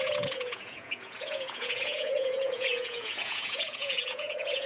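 A flock of caged budgerigars chattering and chirping continuously, with a dove cooing in long, low, slightly falling notes about three times.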